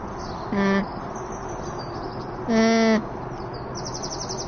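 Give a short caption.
An alpaca humming.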